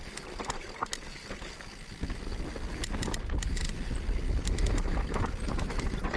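Mountain bike riding down a loose dirt trail: tyres crunching over gravel and the bike rattling with many scattered clicks over bumps. Wind rumbles on the microphone, heaviest from about two and a half to five and a half seconds in.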